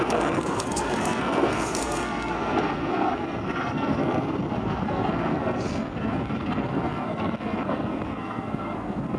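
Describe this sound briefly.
An emergency-vehicle siren wailing, peaking early and falling slowly.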